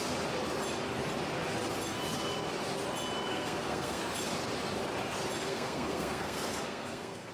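1914 Richard Hornsby twin-cylinder Stockport gas engine running steadily, its flywheels and flat drive belt turning, with a regular pulse about once a second. The sound fades out near the end.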